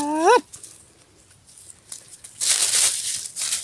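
A drawn-out rising 'aah' from a voice at the start. About two and a half seconds in comes a rustling, crackling noise lasting about a second, like movement or handling among dry forest-floor vegetation.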